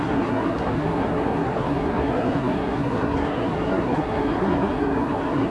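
Steady machinery drone and hum of the cruise ship Queen Elizabeth carrying across the water, with a few faint high chirps over it.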